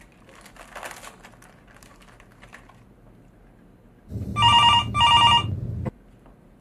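Corded desk telephone ringing: two short rings in quick succession about four and a half seconds in. Before that, a candy wrapper crinkles softly.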